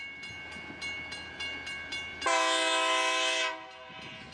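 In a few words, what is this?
locomotive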